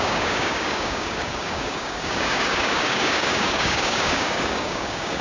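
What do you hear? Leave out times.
Sea waves breaking on a sandy beach.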